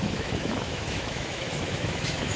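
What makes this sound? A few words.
road traffic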